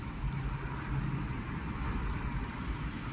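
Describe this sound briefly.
Diesel running from a filling-station pump nozzle into a Fiat Ducato motorhome's nearly full fuel tank: a steady rush with a low hum from the dispenser.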